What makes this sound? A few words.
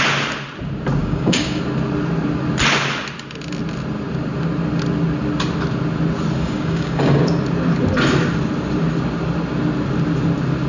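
gunshot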